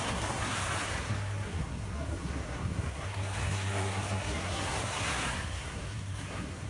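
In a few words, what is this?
lake waves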